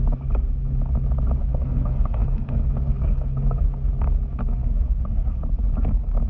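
Arctic Cat Wildcat Sport 700 side-by-side's twin-cylinder engine running steadily as it drives over a rocky creek bed, with frequent short knocks and rattles. The engine's hum drops a little about four and a half seconds in.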